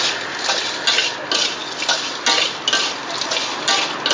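A metal utensil stirring and scraping food in a pan, in repeated strokes about twice a second, over a steady sizzle of frying.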